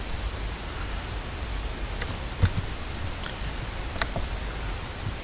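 A handful of scattered computer mouse clicks over a faint steady hum.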